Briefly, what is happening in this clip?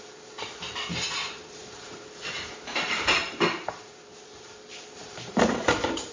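Plastic-gloved hands mixing a dry rub of salt, pepper and brown sugar in a ceramic bowl: glove rustling and scraping against the bowl in three spells.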